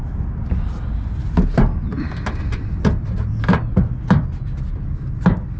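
Sharp knocks and snaps, about seven at irregular intervals: a plastic inner fender liner being pushed and tapped into place in a truck's wheel well.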